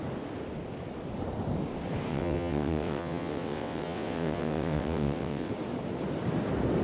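Steady rushing noise of waves, swelling and easing gently, with no tone or rhythm in it.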